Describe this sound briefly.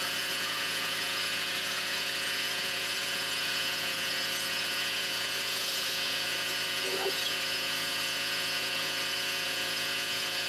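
Pressure washer running steadily, feeding a rotary surface cleaner on paver stones: a constant motor drone with a hiss of spraying water.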